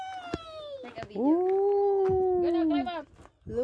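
A child's voice making long drawn-out calls rather than words: a falling call, then a loud held call of nearly two seconds, then a short one near the end.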